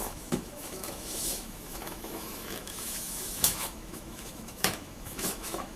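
Cardboard packaging being handled as an action-camera box is opened: the printed sleeve slides off and the lid of the white inner box is lifted, giving faint rustling and scraping with a few short sharp taps, the loudest about midway and again near the end.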